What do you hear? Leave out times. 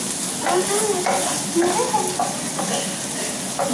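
Food sizzling in a frying pan while it is stirred, with scattered clicks and scrapes of the spatula against the pan.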